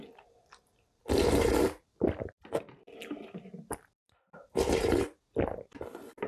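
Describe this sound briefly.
Close-miked slurping of ramyeon broth and noodles from a wooden spoon.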